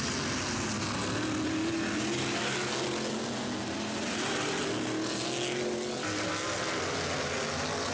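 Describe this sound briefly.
Several stock car engines running hard in a race, their pitch rising and falling over and over as the cars pass and accelerate through the turns.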